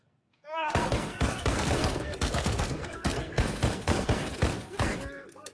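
Rapid gunfire from a pistol and a rifle, a dense run of shots lasting about four and a half seconds that starts about a second in and stops abruptly. A yell comes just before the shooting and another cry near the end.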